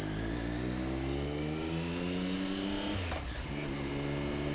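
Motorcycle engine pulling hard under acceleration, its pitch rising for about three seconds, then dropping suddenly at an upshift and starting to climb again.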